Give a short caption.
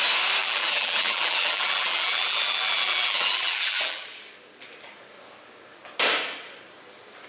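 Corded electric drill driving a 2½-inch self-drilling screw into a galvanized steel C-channel.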